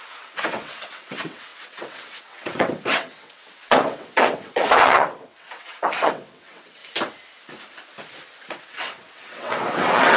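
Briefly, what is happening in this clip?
Long wooden planks being handled and set down on a floor, knocking and clattering against each other in a string of separate hits.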